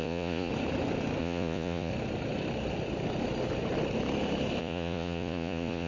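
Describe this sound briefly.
Off-road vehicle engine running under throttle on a rough dirt track, with small clattering knocks.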